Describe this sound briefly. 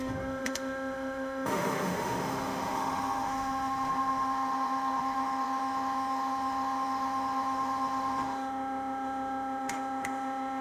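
Hyd-Mech V18A vertical band saw running, a steady mechanical hum with several held tones.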